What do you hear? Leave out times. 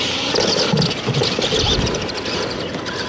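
Radio-controlled monster trucks racing on a dirt track, their motors whining up and down and their tyres scrabbling on the dirt.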